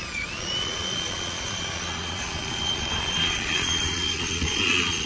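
Milwaukee vacuum cleaner running with a steady high whine, sucking up debris from a nest. Its pitch dips briefly and recovers about half a second in.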